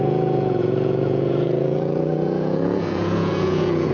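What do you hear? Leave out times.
Motorcycles riding, a Sur Ron X electric dirt bike and a Yamaha FZ-07: the motor pitch rises and falls several times as they speed up and slow down.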